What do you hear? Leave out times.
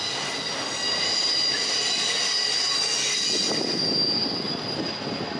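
Autorack freight cars rolling past, their steel wheels rumbling on the rail.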